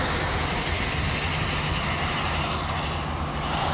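Steady road-traffic noise: a low vehicle engine rumble and hum under a broad hiss, fading slightly over the few seconds.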